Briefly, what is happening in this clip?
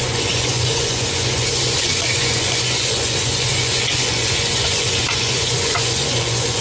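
Zucchini and onion sizzling in a nonstick frying pan while being stir-fried with a wooden spatula, with a few sharp taps of the spatula against the pan.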